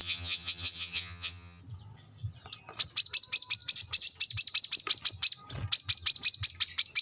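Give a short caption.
A caged male brown-throated sunbird (kolibri kelapa) singing hard and continuously.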